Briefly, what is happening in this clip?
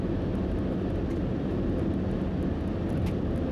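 Steady road noise inside a car cruising at highway speed: tyre roar on the pavement and engine drone, holding even throughout.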